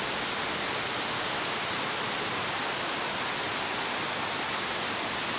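Rain falling in a steady downpour, an even hiss that holds at one level throughout.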